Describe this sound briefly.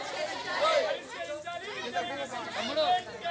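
A group of children's voices talking and calling out over one another, with no single clear speaker.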